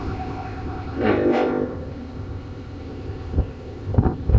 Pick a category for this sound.
Sound effects > Vehicles